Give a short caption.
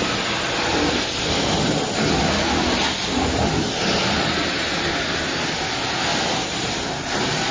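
Carpet extractor's vacuum running steadily while the cleaning wand is drawn over wet carpet, with a hiss of air and rinse water sucked through the wand head.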